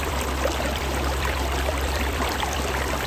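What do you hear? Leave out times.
Small snowmelt stream flowing over rocks between shelves of ice, a steady rushing burble with a constant low rumble underneath.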